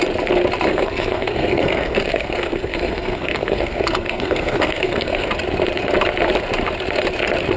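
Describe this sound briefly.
Montague Paratrooper Pro mountain bike rolling along a gravel trail: a steady tyre rumble with frequent small rattling clicks from the bike.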